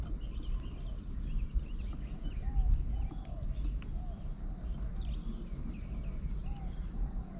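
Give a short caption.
Outdoor birdsong.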